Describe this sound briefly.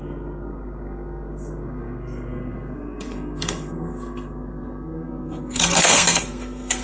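Handling noise from an LCD display module being moved by hand inside an opened keyboard.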